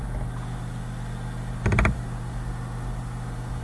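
A quick run of three or four computer mouse clicks about halfway through, over a steady low hum.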